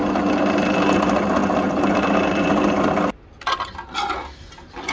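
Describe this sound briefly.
Full Boar benchtop drill press running steadily at about 616 RPM, its motor whining evenly while a 2.5 mm bit drills out the 1 mm oil restrictor in a turbo oil-feed fitting.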